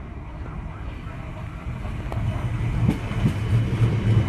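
Class 456 third-rail electric multiple unit pulling out and running past close by, a low rumble of motors and wheels on rail that grows louder, with a few clicks in the second half.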